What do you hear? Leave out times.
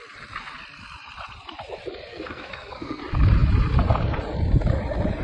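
Mountain bike rolling down a trail.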